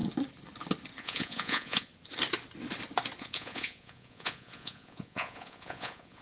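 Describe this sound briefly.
Packing material and a drink can handled by hand: irregular rustling and crinkling with light clicks as the next can is unwrapped from the box.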